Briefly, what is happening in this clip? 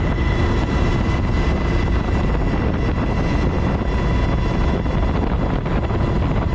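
UH-60 Black Hawk helicopter in flight, heard from inside the cabin: its twin turboshaft engines and rotors make a loud, steady noise, with several steady high whine tones over it.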